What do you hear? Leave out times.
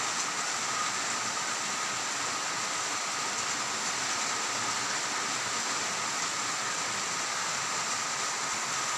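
Heavy rain falling as a steady, even hiss, with a thin steady high tone running through it.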